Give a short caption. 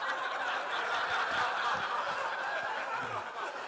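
Audience laughing in a large hall.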